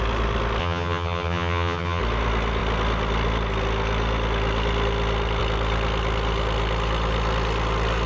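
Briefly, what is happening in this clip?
Ford 8000 tractor's six-cylinder diesel engine running steadily under load as it pulls a five-furrow plough through the soil.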